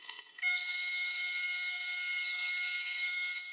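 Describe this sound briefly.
Mini lathe running, a steady high whine with a hiss over it, while it turns a brass flywheel blank.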